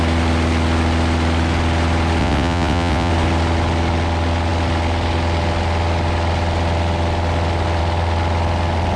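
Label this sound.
airplane engine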